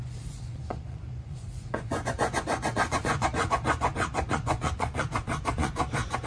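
Blue colored pencil scratching back and forth on paper as a large area is shaded in; after a light tap about half a second in, the rapid, even strokes begin about one and a half seconds in.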